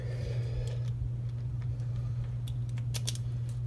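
A key being worked in a challenge lock's cylinder: a faint metallic scrape as it goes in, then a few sharp clicks a little past halfway as it is turned. The key turns a little tight.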